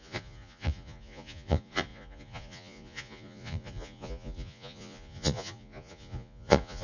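Scattered light clicks and taps of a metal pick prying at a fastener clip on a car's underbody splash shield, several separate sharp ticks with quiet between them.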